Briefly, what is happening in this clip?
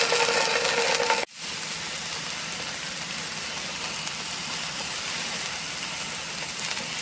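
Grilling cheese, pineapple and vegetables sizzling in a hot nonstick frying pan: a steady sizzle that jumps in level at several cuts.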